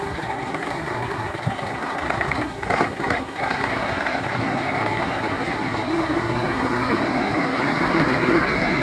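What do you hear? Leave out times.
Scania P 340 tipper truck's diesel engine idling steadily.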